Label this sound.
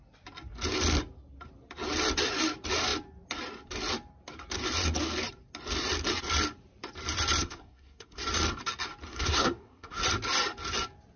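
hand file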